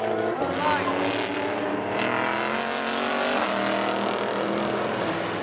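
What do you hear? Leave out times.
Ferrari 458 GT race cars' V8 engines at high revs, accelerating hard past the listener. The engine note climbs.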